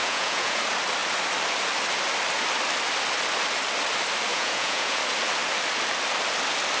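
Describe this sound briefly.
Rushing water of a shallow, rocky mountain river pouring over boulders and riffles: a steady, even rush with no let-up.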